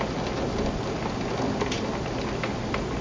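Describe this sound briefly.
Rain falling steadily, with irregular close drips tapping a hard surface.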